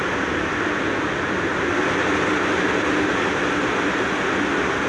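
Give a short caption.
Steady hum and hiss inside an R62A subway car standing in a tunnel, its air conditioning and onboard equipment running.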